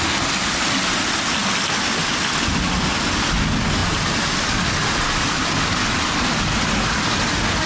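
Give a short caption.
A small stream rushing down channels in sloping rock, a steady hiss of running water.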